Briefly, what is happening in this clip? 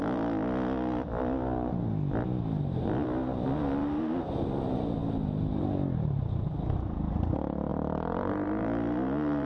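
Motocross dirt bike engine heard from on board as it is ridden hard round a dirt track. Its pitch climbs and drops over and over as the throttle is opened and closed.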